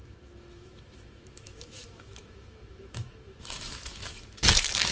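Crinkling and rustling of trading-card packaging being handled by hand: faint scattered clicks at first, then rustling that builds into a loud crinkle near the end.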